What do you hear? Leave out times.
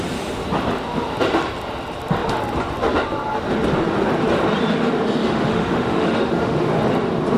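JR East E233-series electric train running, heard from the driver's cab: steady rolling noise of wheels on rail with a few clicks over rail joints.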